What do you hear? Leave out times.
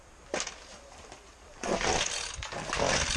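Jonsered petrol string trimmer: some knocks and handling noise.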